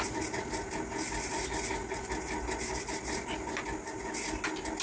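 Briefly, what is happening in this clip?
Screwdriver turning a screw through a metal hook rail into the wall: faint scraping and rubbing as the screw is driven, with a few sharp clicks.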